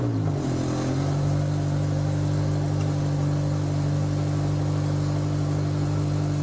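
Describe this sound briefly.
Turbocharged Subaru BRZ's 2.0-litre flat-four engine idling steadily just after start-up.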